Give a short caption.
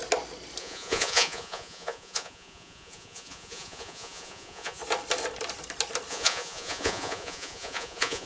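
Irregular clicks, taps and rustles of electrical cables being bundled and pushed into a plastic carry box.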